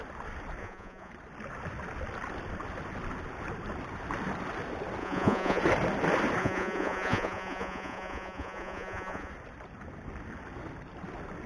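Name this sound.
sea waves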